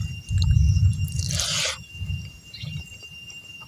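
A person chewing a mouthful of rice with wet, squishy sounds, loudest in the first two seconds and fading after. A short breathy noise comes about one and a half seconds in, over a faint steady high tone.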